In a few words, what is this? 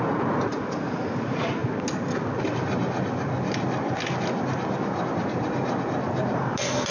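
hammer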